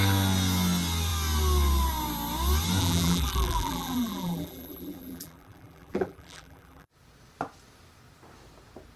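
Mini drill press's DC drill motor slowing as its PWM speed controller is turned down, briefly speeding up and slowing again, then spinning down to a stop. A faint high whine cuts off about halfway, and a few light clicks follow.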